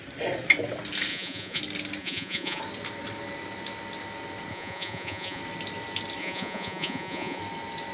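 A valve on a water filter's PVC pipework is turned with a sharp click, then water runs out of the drain pipe and splashes onto a tiled floor in a steady stream as the filter tank is drained.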